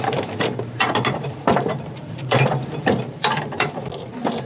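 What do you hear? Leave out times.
Metal clinks and knocks of a steel bench vise being worked by hand, with loose steel pieces set against the jaws.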